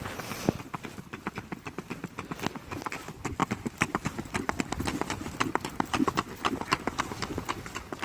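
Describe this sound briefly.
Shod horse's hooves striking a hard-surfaced lane in the rack, an even lateral four-beat gait, giving a quick, steady run of hoofbeats.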